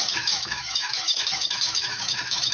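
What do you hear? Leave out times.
Wire whisk beating a thick milk-and-cornstarch pudding fast in a metal pot: a quick, continuous scraping and clicking of the wires against the pot as the starch thickens on the heat.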